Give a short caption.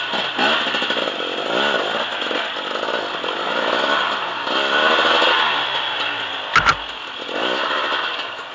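KTM enduro motorcycle engine revving up and down as the bike is ridden over a rocky trail.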